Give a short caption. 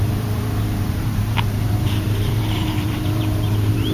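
A steady low engine hum, like a motor vehicle running nearby, with a few faint high chirps over it.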